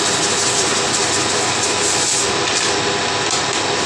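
Steady low hiss at the stove as a wok of coconut-milk vegetable stew heats toward a simmer, with a few faint clicks about two to three and a half seconds in.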